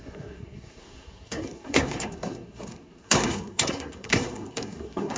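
Generator-room hood door of a shut-down WDS6AD diesel locomotive being shut and latched: a series of sharp bangs and thuds, about seven, starting a second in.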